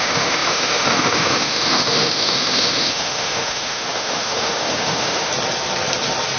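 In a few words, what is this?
water spray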